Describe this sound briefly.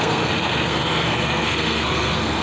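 Steady drone of a propeller aircraft's engines, slowly fading as it moves away.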